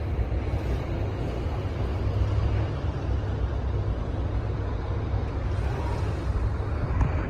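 Steady outdoor rumble and hiss, mostly wind buffeting the microphone, growing stronger and gustier near the end.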